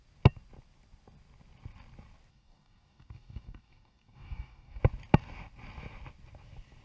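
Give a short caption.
Handling noise from unhooking a salmon in a landing net.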